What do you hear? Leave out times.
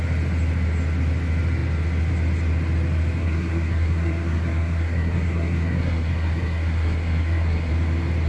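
John Deere tractor's diesel engine running at a steady speed, a deep, even drone with no change in pitch.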